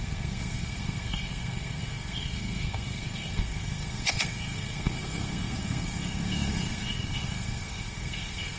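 Steady low background hum and hiss with faint, scattered short chirps. About four seconds in comes a sharp double click, two clicks in quick succession, like a computer mouse click.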